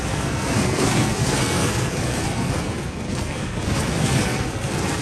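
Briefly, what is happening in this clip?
Torrential rain beating on a car's windshield and roof, heard from inside the car as a dense, steady noise.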